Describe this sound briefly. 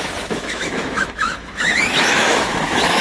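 Electric RC monster truck (Arrma Kraton) driven through wet snow: the brushless motor whines and the tyres churn snow in bursts of throttle.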